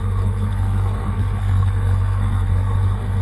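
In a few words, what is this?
boat engine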